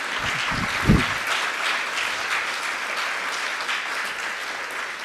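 Audience applauding, the clapping dying away near the end, with a brief low sound about half a second in.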